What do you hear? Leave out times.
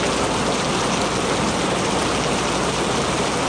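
Steady rain falling: an even hiss with many small drop ticks, unchanging throughout.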